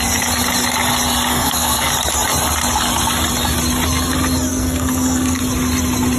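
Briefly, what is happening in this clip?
Small electric motor and gears of an RC crawler truck whining steadily as it drives over wet dirt and gravel, its pitch stepping up slightly a couple of times, with faint crackles from the tyres on pebbles and twigs.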